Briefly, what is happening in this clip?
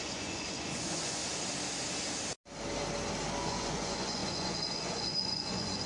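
Metal lathe running, spinning a turned steel excavator pin.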